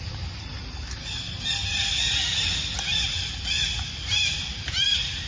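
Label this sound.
bird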